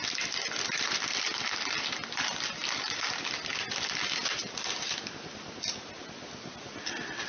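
Small plastic zip-top bag crinkling as fingers work it open and handle it: a faint run of little crackles that thins out and fades over the second half.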